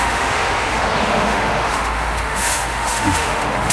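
Steady workshop background noise, a low hum under a hiss, with a few light clicks about two and a half seconds in and near the end.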